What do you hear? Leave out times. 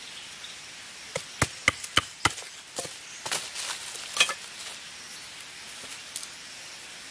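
Machete strokes on wooden sticks.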